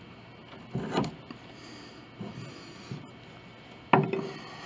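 Steel ruler and pencil handled against the piano's wooden case and soundboard while measuring: a soft rubbing knock about a second in, then a sharp tap about four seconds in with a brief metallic ring after it.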